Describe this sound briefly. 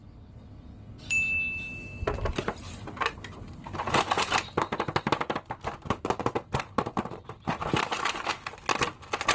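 Clear plastic blister packaging and cardboard box being handled and opened by hand, crinkling and rustling with many clicks and taps.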